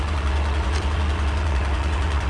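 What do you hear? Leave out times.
An engine idling steadily, with a low, even hum that does not change pitch.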